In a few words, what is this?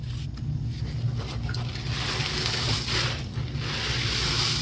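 running water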